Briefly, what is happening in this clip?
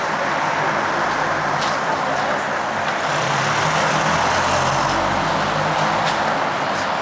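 Busy city street ambience.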